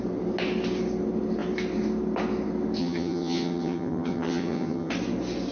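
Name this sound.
room tone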